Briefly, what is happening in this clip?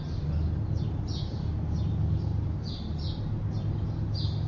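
Steady low hum of city traffic.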